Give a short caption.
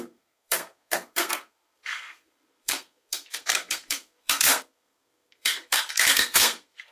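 Small magnetic balls clicking and clattering as they snap onto one another, in irregular runs of sharp clicks with short pauses between.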